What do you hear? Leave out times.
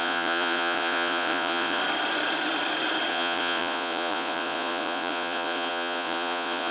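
Milling machine spindle running steadily with its cutter working the teeth of a large steel herringbone gear: a steady whine of several high tones over a noisy hiss.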